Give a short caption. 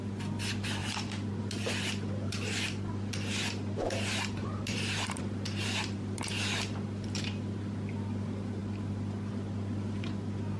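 Vegetable peeler scraping thin strips off a raw sweet potato.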